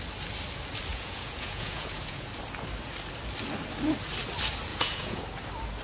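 Dry leaf litter crackling and rustling under a macaque's feet over a steady background hiss, with a cluster of sharper clicks and crackles about three and a half to four and a half seconds in.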